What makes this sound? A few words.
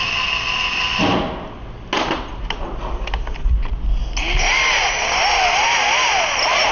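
power drill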